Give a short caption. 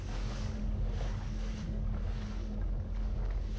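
Sea-Doo jet ski running across choppy sea: heavy wind buffeting the microphone and water slapping against the hull in quick repeated hits.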